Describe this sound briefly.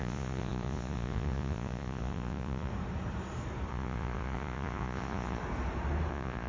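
City street traffic heard from above.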